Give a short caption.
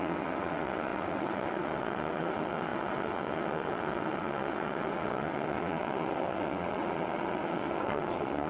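Liebherr 944 C tracked hydraulic excavator at demolition work: its diesel engine and hydraulics run steadily under load while broken masonry clatters and grinds under the grab and tracks.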